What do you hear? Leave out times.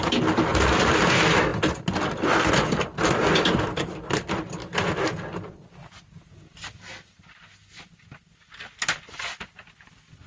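Plastic LEGO Technic track links clattering and clicking as long track chains are handled, laid over the road wheels and snapped together.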